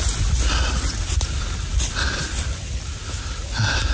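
A man breathing and sniffing close to a clip-on microphone, over an irregular low rumble of wind on the mic, with one sharp click about one and a half seconds in.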